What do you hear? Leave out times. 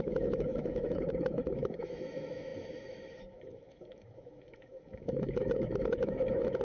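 A scuba diver breathing through a regulator underwater, heard through the camera housing: a long rush of exhaled bubbles.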